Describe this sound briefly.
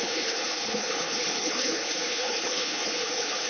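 Tap water running steadily into a sink, a continuous hiss, while the face is wetted by hand for a wet shave.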